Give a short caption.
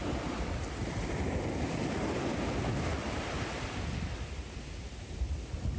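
Sea waves washing on the shore, with wind buffeting the microphone.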